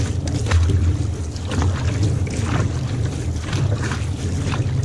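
Outrigger canoe paddles dipping and pulling through the water about once a second, with water rushing along the hull and a low steady rumble of wind on the microphone.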